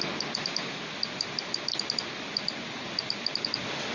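Light, quick clicks of a computer mouse button, irregular and several a second, over faint room hiss.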